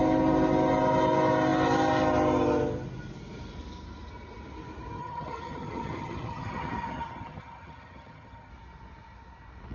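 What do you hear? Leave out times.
Diesel locomotive horn on GE test locomotive GECX 2012 sounding a long blast, a short blast and another long blast as the train approaches, over a steady low rumble of engine and rails. After the horn the train rolls by with engine and wheel noise.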